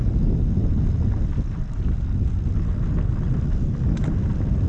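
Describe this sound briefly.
Wind buffeting an action camera's microphone as a mountain bike rolls along a dirt singletrack, a steady low rumble of rushing air and tyre noise.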